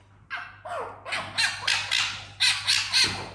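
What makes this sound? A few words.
fox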